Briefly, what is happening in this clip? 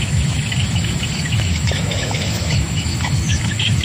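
Open-field ambience.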